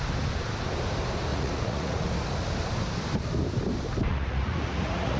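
Thunderous, steady rush of a high-volume 25-metre waterfall heard right at its base, with spray and wind buffeting the microphone.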